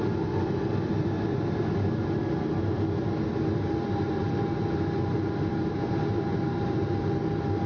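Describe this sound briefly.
Boeing 777-200 cabin noise in flight on the approach: the steady rumble of the jet engines and rushing air heard from a window seat beside the engine, with a faint high whine that wavers slightly in pitch.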